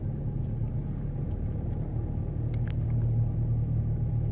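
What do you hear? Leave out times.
Steady low rumble of a car driving slowly through city streets.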